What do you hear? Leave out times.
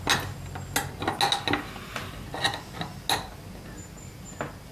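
Small metal parts of an old rusty box lock clicking and clinking against each other and the steel case as they are fitted in by hand: irregular sharp clicks.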